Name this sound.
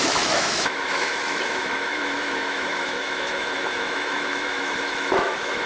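underwater pool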